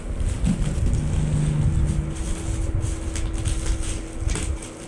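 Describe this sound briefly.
A plastic-wrapped cardboard parcel being cut open and unwrapped by hand: scattered crackles, scrapes and clicks of plastic wrap, packing tape and scissors.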